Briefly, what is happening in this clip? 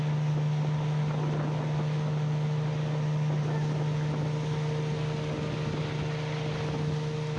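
Outboard motor of a small river boat running at a steady, unchanging pitch. Water rushes along the hull and wind buffets the microphone.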